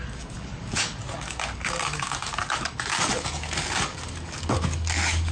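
Bubble wrap and plastic packing being pulled off and crumpled by hand: irregular crinkling and rustling, with louder rips about three and five seconds in.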